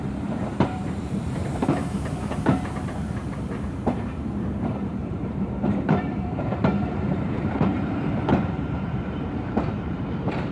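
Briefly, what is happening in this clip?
Passenger coaches rolling past, their wheels clicking over the rail joints at a slow pace with a steady rumble.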